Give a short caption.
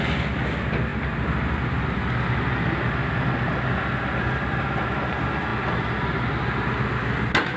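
Hyundai hydraulic excavator's diesel engine running steadily under a constant noisy hiss.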